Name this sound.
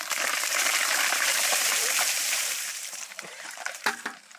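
water pouring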